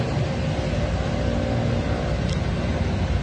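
Steady low rumble and hum of a running engine, with a single brief click about two and a half seconds in.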